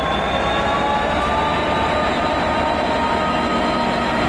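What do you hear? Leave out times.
Freightliner Class 66 diesel locomotive, with its two-stroke V12 engine, hauling a train of container flat wagons slowly past.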